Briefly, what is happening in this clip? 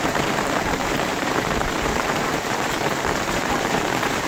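Steady rain falling on an umbrella's fabric canopy, a dense hiss of fine drop hits, with a couple of louder single drop taps.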